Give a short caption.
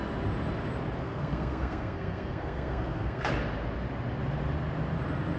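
A robotic crate-palletising cell running: a steady mechanical hum from the ABB robot arm and roller conveyor.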